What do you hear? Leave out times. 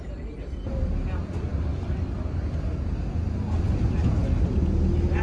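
Inside a moving city bus.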